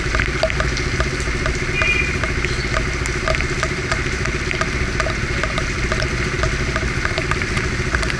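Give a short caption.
Rain pattering, with drops ticking sharply on the GoPro housing, over a KTM RC's single-cylinder engine running low as the bike creeps along.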